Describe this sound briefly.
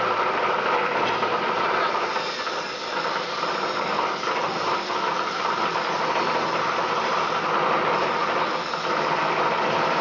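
PP/PE plastic film agglomerator running, its motor-driven rotor churning and cutting the woven polypropylene bags being fed into the drum. A loud, steady machine hum with a whine over a rough grinding noise.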